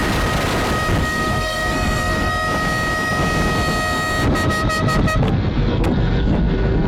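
Car horns held on in a long steady blast that stops about five seconds in. Wind rushing over the microphone and road rumble from the moving vehicle can be heard throughout.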